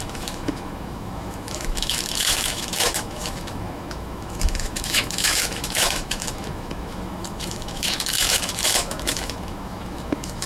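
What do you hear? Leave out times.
2021 Upper Deck Goodwin Champions trading-card packs being torn open one after another, their foil wrappers crinkling.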